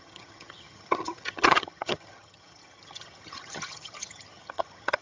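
Water sloshing and splashing in a small clear plastic container as it is tipped and dipped in shallow river water, with a few short splashes and light knocks, loudest a second or two in.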